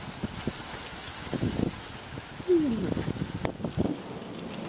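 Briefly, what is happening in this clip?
Thunderstorm.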